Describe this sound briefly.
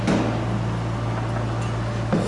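Hammer blows on wooden formwork.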